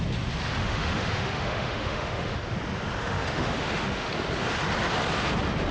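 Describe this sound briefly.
Sea surf breaking and washing up a sandy beach, with heavy wind buffeting on the microphone.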